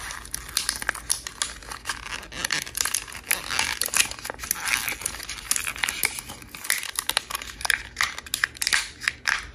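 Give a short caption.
Crinkly wrapper of a toy surprise package being torn open and handled. Dense crackling rustle for a little over half the time, a brief pause.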